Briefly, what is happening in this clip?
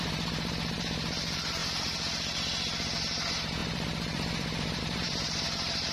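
Homemade table circular saw running steadily with a low hum, its blade ripping waru (sea hibiscus) wood into battens.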